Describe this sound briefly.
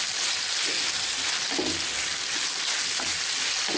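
Chicken strips, cashews and capsicum in sauce sizzling steadily in a pan on high flame while being stir-fried.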